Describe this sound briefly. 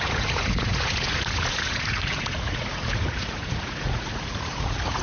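A few light knocks.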